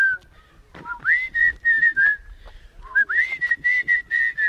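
A person whistling a tune in two phrases, each opening with an upward slide into held notes, with rapid short clicks alongside.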